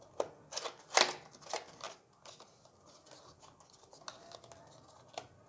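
A small cardboard retail box being opened by hand, its inner tray sliding out: a handful of sharp scrapes and clicks of card and plastic in the first two seconds, then a few faint taps.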